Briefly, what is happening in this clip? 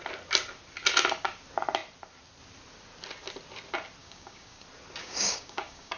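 Wooden fish-shaped game tokens being picked from a pile and set down on a cloth game board.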